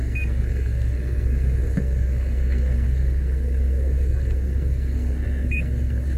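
Steady low drone of a fire engine running on scene, with a short high beep about half a second in and another near the end.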